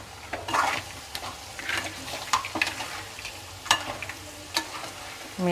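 A spatula stirring crab pieces and masala in a non-stick pan, with irregular scrapes and knocks against the pan over a soft steady sizzle of the curry frying.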